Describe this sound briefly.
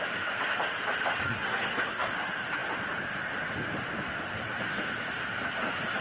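Steady running noise of a passenger coach at speed, heard from an open coach window: rumble and rattle, with scattered clicks of the wheels over the rails.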